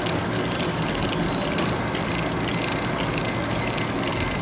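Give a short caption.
Metal lathe running with a Sinotruk Howo truck front wheel spindle spinning between the chuck and the tailstock centre: a steady mechanical run with a dense crackle of fine ticks on top.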